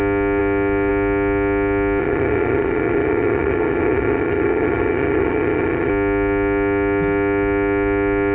Maintenon, France - Power station
A power station makes an horrible noise. Microphones are put inside the holes of the door.